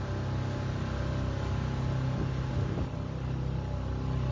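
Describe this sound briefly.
Small outboard motor pushing an inflatable boat, running steadily at an even cruising speed.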